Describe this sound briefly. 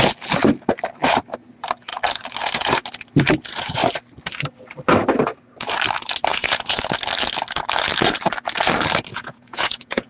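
Wrapping and packaging of a sealed trading card box being torn open and crinkled, in irregular rustles and rips, as the cards are pulled out.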